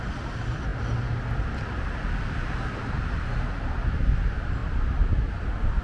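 Outdoor background noise: a low, uneven rumble with a few louder gusts in the second half.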